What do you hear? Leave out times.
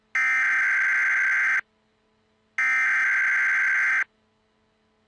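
Emergency Alert System tones, loud.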